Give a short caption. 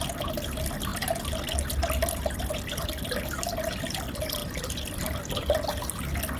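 Steady trickling and bubbling of aquarium water, full of tiny drips and pops, with a faint low hum underneath.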